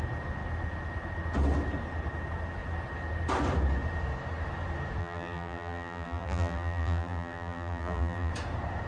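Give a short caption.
Front-loader garbage truck's diesel engine running steadily, with several loud metal bangs as the steel dumpster is pushed and knocked against the forks. In the last part, the engine and hydraulics rise and fall in pitch as the arms lift the dumpster over the cab, with a cluster of clanks.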